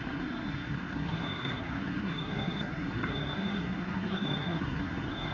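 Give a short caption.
Yanmar tractor's diesel engine running in reverse under load.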